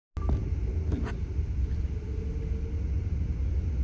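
Steady low road and engine rumble heard inside a car's cabin at highway speed, starting after a brief silent dropout. A faint steady hum runs under it, and a light click comes about a second in.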